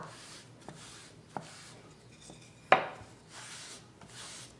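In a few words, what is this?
towel rubbing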